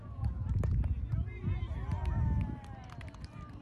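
Players' voices calling out during a grass volleyball rally, with a sharp slap of a hand on the ball a little under a second in and dull low thuds that fade out near three seconds.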